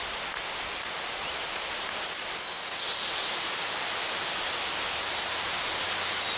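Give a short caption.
Outdoor ambience: a steady rushing hiss of wind in the trees, with a few light clicks and a bird chirping.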